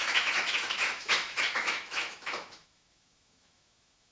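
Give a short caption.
Audience applauding.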